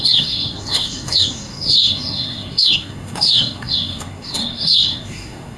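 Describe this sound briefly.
Lombok white-eye (pleci) singing in full voice: rapid runs of high chirps in short bursts, one after another with only brief gaps.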